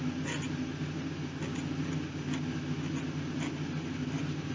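Zebra G flex nib in a fountain pen scratching across paper in short, faint strokes while writing cursive, over a steady low hum.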